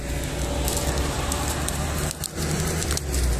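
Clear plastic wrap being peeled off a phone box, crinkling and crackling in a run of sharp clicks, over a steady low rumble.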